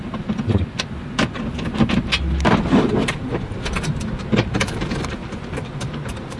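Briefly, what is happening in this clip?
Socket ratchet wrench clicking in short runs with pauses as it tightens locking nuts on a steel MOLLE panel, with light metal clinks of the tool and hardware.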